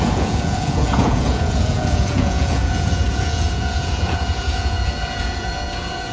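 Hiroden 3900-series articulated tram pulling in and braking to a stop: a low wheel-on-rail rumble, with a whine that slides down in pitch and then holds steady. There is a clank about a second in, and the sound dies away near the end as the tram halts.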